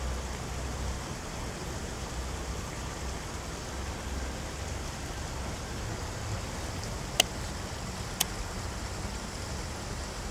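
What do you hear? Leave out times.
Steady ambient background noise: a low rumble under an even hiss.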